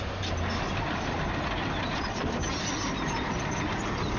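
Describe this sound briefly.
Heavy earthmoving machinery at work.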